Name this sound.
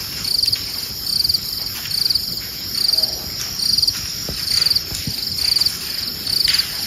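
cricket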